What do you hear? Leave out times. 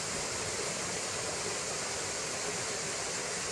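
Waterfall crashing into a rock pool.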